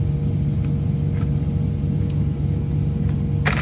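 Steady low background hum with a few faint clicks, and near the end a sharper click as a metal spoon is set down on foil-wrapped food.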